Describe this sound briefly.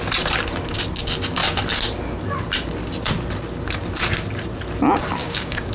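Plastic packaging of ground chicken being worked open: crinkling and tearing.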